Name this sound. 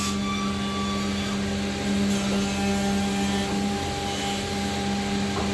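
edge banding machine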